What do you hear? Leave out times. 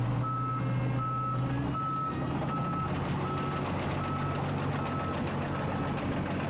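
Wirtgen W100 Fi cold milling machine's diesel engine running steadily under a constant grinding noise of heavy plant at work.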